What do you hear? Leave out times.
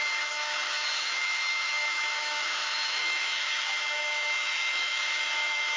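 CNC router with a 1.7 kW, 18,000 rpm spindle milling a PVC block with a 10 mm cutter: a steady high-pitched whine over an even cutting hiss, without a break.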